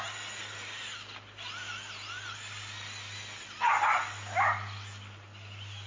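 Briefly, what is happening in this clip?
Dog barking.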